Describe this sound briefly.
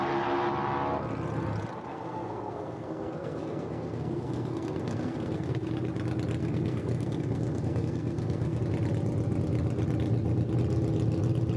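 Harley-Davidson V-Rod Destroyer drag bike's V-twin engine idling steadily.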